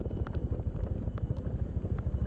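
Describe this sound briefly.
Motorcycle engine running while riding, with wind buffeting the microphone.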